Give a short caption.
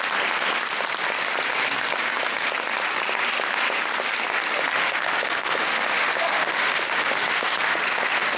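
Audience applauding: dense, even clapping that keeps up without a break.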